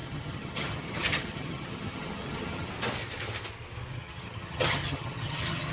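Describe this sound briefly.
Natural-gas-powered Peterbilt side-loader garbage truck running while stopped at the kerb.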